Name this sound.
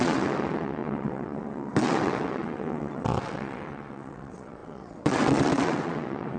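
fireworks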